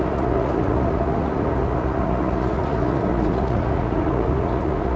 Berlin: Vermessungspunkt Maybachufer / Bürknerstraße - Klangvermessung Kreuzkölln ::: 13.02.2011 ::: 18:03
Berlin, Germany, 13 February 2011, 18:03